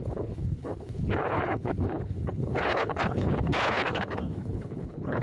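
Wind buffeting the microphone in a low, steady rumble, with several bursts of rustling in tall grass, the loudest around the middle.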